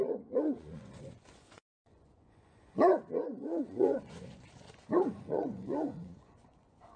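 Great Pyrenees barking in three runs of four or five quick barks each: one at the start, one about two and a half seconds in, and one about five seconds in.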